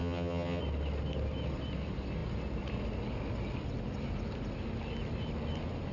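Steady low hum of a boat motor running, with faint short chirps above it.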